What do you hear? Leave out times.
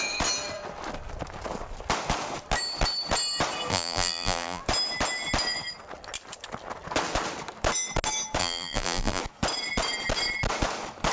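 Rapid pistol fire through a timed practical-shooting stage: quick strings of shots with short breaks as the shooter moves between positions, and steel targets ringing with clear steady tones after hits.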